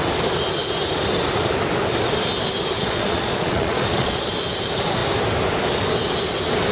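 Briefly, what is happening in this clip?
Steady rushing of La Fortuna waterfall through the forest.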